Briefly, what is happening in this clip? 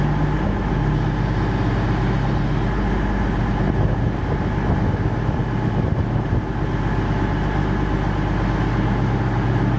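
A passenger train running through the station.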